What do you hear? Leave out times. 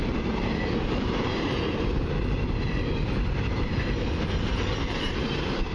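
Canadian Pacific intermodal freight cars rolling past at speed: a steady, loud rumble of steel wheels on the rails with a scatter of clacks from the wheels.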